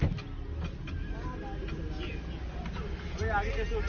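Inside a car's cabin, the engine idles with a steady low rumble. A sharp thump comes about a quarter second in, and muffled voices come and go.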